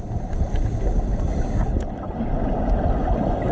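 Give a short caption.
Underwater sound picked up by a camera in its housing during a scuba dive: a steady low rumble of moving water.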